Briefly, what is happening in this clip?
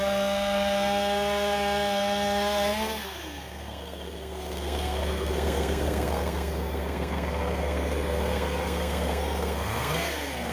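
Small two-stroke carving chainsaw revving up and cutting into a wooden owl carving, its pitch wavering under load.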